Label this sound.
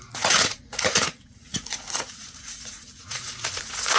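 mailer envelope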